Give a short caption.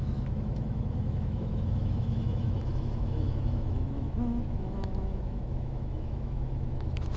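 Class A motorhome's engine and road noise heard inside the cab while driving.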